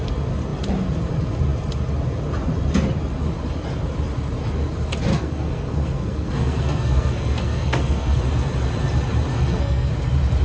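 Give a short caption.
Steady low rumble of commercial kitchen equipment, with scattered clicks and clinks of utensils.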